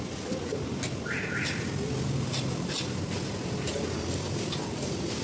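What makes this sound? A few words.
pipe handling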